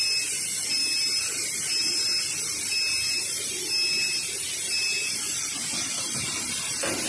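Vibratory bowl feeder running, the plastic parts chattering inside it as a steady hiss. A faint short high tone repeats about once a second.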